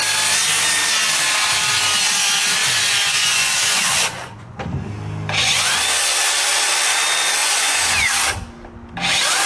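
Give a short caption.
Circular saw running and cutting through a laminated timber (LVL) beam, a steady loud whine with the rasp of the blade in the wood.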